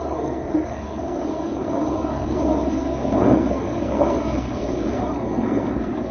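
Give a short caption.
Water falling steadily from a watering can's rose onto freshly planted bean plants and dry soil, watering them in.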